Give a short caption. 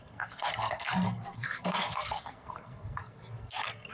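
Large plastic toy building blocks clattering and knocking together in a string of irregular clicks as they are picked out of a pile and pressed onto one another.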